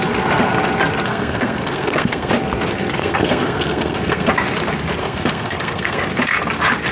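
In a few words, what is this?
belt tensioner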